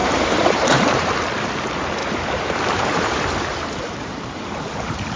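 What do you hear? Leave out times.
Small sea waves washing up over a concrete seawall's edge and draining back.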